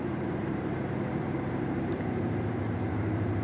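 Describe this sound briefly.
Steady low hum of a diesel passenger train's engines running while it stands at the platform.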